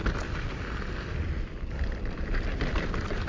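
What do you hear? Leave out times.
Wind rushing over the action camera's microphone and the tyres of a Nukeproof Pulse downhill mountain bike rolling fast over a dirt and gravel trail, with a heavy low rumble and occasional sharp knocks as the bike rattles over bumps.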